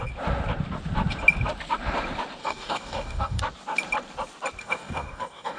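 English setter panting quickly, about three or four short breaths a second.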